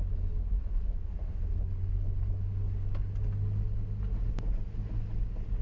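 Classic car driving, heard from inside the cabin as a steady low engine and road drone. One sharp click comes about four and a half seconds in.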